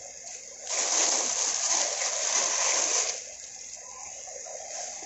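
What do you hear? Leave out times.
Granulated sugar being poured into a pan of hot grated bottle gourd and milk, a soft hissing rush.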